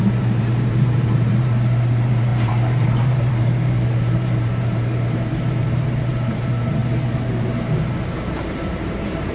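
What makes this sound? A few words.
machine hum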